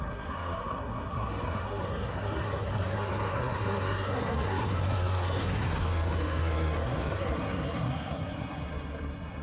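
Dash 8 turboprop airliner passing low overhead on landing approach: a low propeller drone and engine whine that build to a peak past the middle and then fade. The high whine slides down in pitch as the aircraft goes by.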